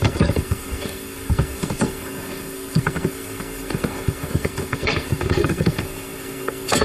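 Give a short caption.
Computer keyboard typing in irregular bursts of keystrokes over a steady low hum.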